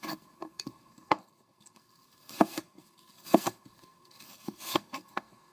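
Cleaver-style kitchen knife slicing an apple on a wooden cutting board: a string of sharp knocks as the blade comes down through the fruit onto the board. Several come close together at first, then a few more at about one-second intervals.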